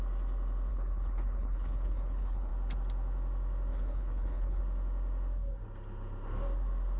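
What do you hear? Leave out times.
A 120 excavator's diesel engine running steadily.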